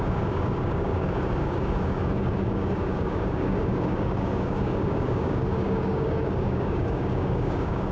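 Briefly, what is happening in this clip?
A semi truck's engine drones steadily under continuous road and tyre noise while the truck cruises on the highway.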